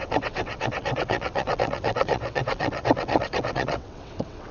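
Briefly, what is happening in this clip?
Knife blade shaving thin curls off a dry wooden stick braced on a stone, making tinder for a fire: rapid repeated scraping strokes.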